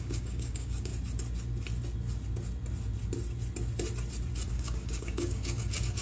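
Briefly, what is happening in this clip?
Shaving brush swishing and scratching as it works soap lather over two-day stubble, a continuous bristly rubbing with quick back-and-forth strokes. A steady low hum lies underneath.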